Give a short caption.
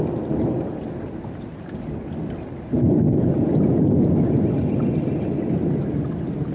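Steady rain during a thunderstorm, the rain's hiss easing slightly over the first two-thirds.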